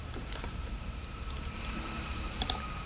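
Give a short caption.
A handful of short, sharp computer-mouse clicks in small clusters, picked up by a laptop's built-in microphone, with a quiet room between them.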